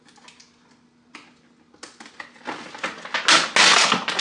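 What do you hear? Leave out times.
Hand tools and their plastic packaging being handled and pulled apart on a workbench.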